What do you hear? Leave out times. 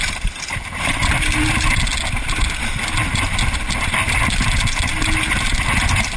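Mountain bike descending a dirt forest trail at speed: a continuous rumble of tyres over the ground and air rushing past.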